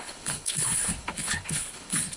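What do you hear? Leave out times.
Someone eating by hand from a metal plate: fingers working the food on the plate with small clicks and scrapes, and chewing.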